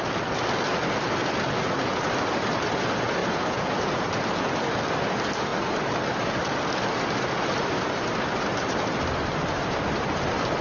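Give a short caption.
Steady rain falling: an even, unbroken hiss with faint scattered ticks of drops.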